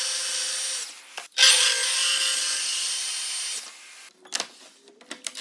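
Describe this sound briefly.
Festool TS 60 plunge track saw running and cutting through a wooden countertop, with a steady high motor whine. It comes in three stretches, each starting abruptly.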